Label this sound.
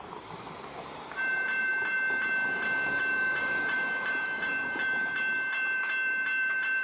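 level crossing bells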